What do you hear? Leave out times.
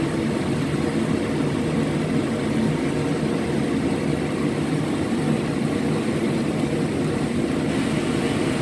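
Steady, even drone of stovetop cooking: cabbage and chicken wings cooking under a glass lid, the noise slowly growing slightly louder.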